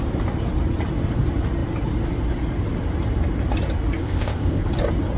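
Steady low background rumble with faint scattered clicks.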